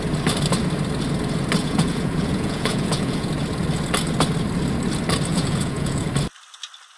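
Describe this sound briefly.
A rail vehicle running along jointed track.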